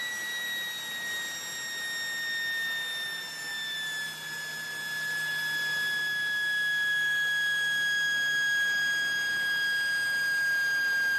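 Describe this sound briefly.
Homemade turbocharger-based turbine driven by compressed air spooling up.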